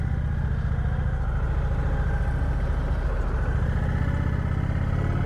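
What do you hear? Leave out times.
Motorcycle engine heard from the bike, running low through a stop-sign turn.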